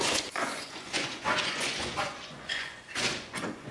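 Footsteps crunching on railway track ballast as someone walks, about two steps a second.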